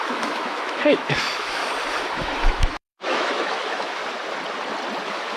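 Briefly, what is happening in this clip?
Shallow river running over stones in a riffle, a steady rush of water, with a few brief knocks.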